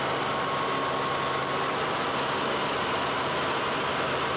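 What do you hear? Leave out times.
Light helicopter's engine and rotor drone heard from inside the cabin in flight: a steady hum with a strong low tone.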